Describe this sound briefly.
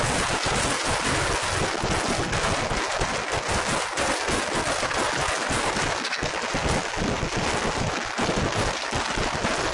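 Fireworks barrage: firecrackers bursting in rapid, unbroken succession, a loud continuous crackle of reports with no pause.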